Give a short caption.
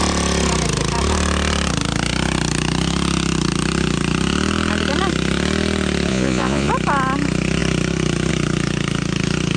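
Dirt bike engine running, its revs rising and falling over and over.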